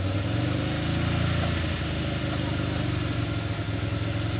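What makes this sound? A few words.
ATV engine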